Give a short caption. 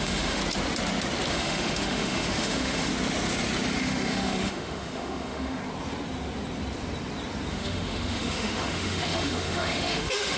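Road traffic going by, vehicles passing in loud swells with a low rumble, and people's voices now and then.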